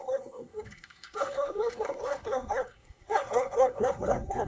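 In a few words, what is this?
dog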